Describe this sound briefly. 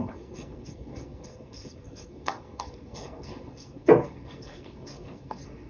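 Sugar being sprinkled from a measuring cup onto toast by tapping the cup with the fingers, making a run of faint ticks and patters.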